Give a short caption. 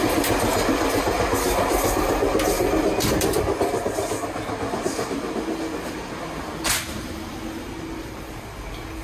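Running noise of a Tri-Rail commuter train heard from inside a moving coach.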